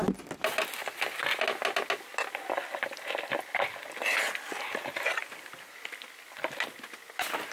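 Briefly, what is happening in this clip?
Crockery and cutlery clinking and knocking as plates are handled and set down.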